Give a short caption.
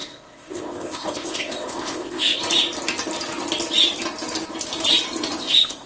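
Kitchen tap running over a tomato as it is rinsed and rubbed by hand under the stream, the water splashing into the sink.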